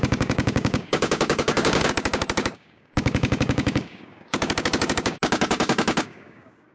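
M240B 7.62 mm machine guns firing a series of short bursts, about six in all, each roughly a second of rapid shots and each fading off in an echo before the next; the last burst begins near the end.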